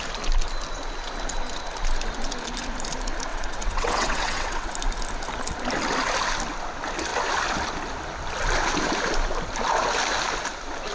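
Stream water running and splashing, with several louder surges of rushing water.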